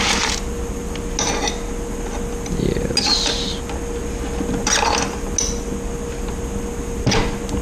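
Scattered metallic clicks and clinks as the nosepiece on the tip of a small rivet gun is handled and changed between rivet sizes, with a brief rattle of parts being picked through in a plastic bin at the start. The sharpest click comes near the end, with a faint steady hum underneath.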